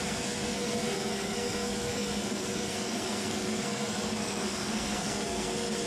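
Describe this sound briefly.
Paper slitter rewinder machine running: a steady motor hum and whir as the coated paper web runs over the rollers, with a few held tones that drift slightly in pitch.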